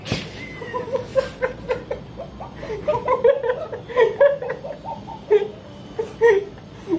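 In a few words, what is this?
laughter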